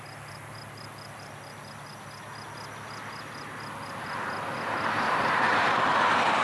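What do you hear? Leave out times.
A vehicle passing by.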